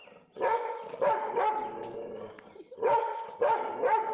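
Young Rottweiler-type dog barking loudly in two runs of about three barks each.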